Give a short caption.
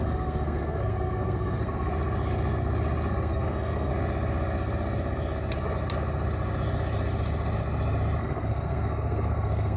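Small outboard motor pushing an inflatable boat across the water, running steadily with an even low hum.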